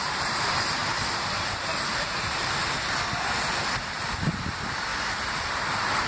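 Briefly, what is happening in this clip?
Distant R68 subway train approaching along an elevated steel track: a steady, hissing rumble, mixed with wind on the microphone.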